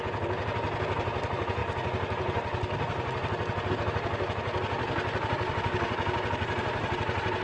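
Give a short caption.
Small fishing boat's inboard engine running steadily at an even, low trolling pace.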